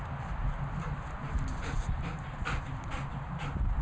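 German Shepherd panting close by, short breaths about once a second that grow clearer near the end, over a steady low rumble.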